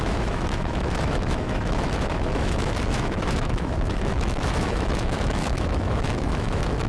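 Loud, steady wind rushing over the microphone held at the open window of a moving passenger train, over the train's running noise.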